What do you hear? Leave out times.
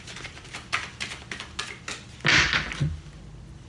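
A deck of oracle cards being shuffled by hand.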